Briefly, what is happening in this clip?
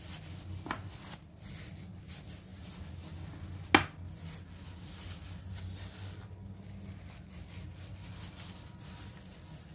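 A few scattered clinks and knocks of dishes being handled over a steady low hum.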